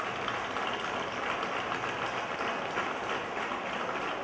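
Applause: many hands clapping in a dense, steady stream with no beat.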